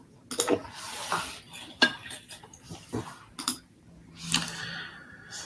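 Handling noises at a computer desk: several sharp clicks and clinks about a second apart, with brief rustling between them. A low steady hum comes in about three and a half seconds in.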